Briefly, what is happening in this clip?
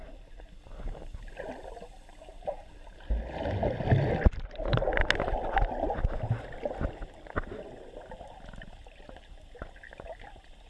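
Muffled underwater sound of water moving and bubbling around the camera, with many small clicks and crackles.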